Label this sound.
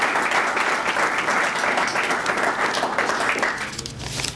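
applause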